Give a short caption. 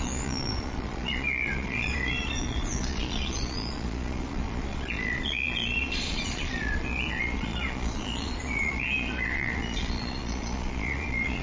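Birdsong.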